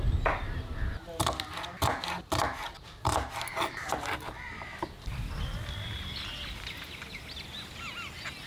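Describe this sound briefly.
A kitchen knife chopping green beans on a wooden cutting board.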